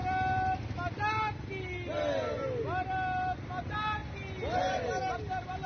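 A group of people chanting slogans in call and response: one voice calls out in long held notes and several voices answer together, over a steady low rumble.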